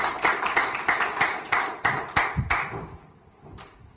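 Audience applauding, the clapping dying away about three seconds in, followed by a faint knock near the end.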